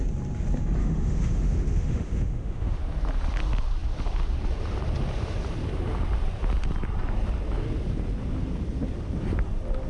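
Wind buffeting the microphone over the steady low rumble of a vehicle driving along a rough dirt road, with a few short rattles about three seconds in.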